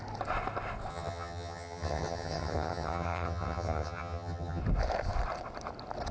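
A hooked largemouth bass splashing at the surface as it is brought alongside and lipped by hand, with scattered clicks over a low steady hum. A brief, loud low rumble comes about two-thirds of the way in, as the fish is grabbed and lifted.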